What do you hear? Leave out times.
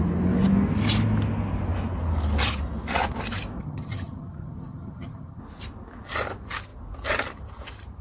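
Steel pointing trowel scraping and tapping as hot lime mortar made with quicklime and sharp sand is cut off a hawk and pressed into brick joints, in short irregular strokes.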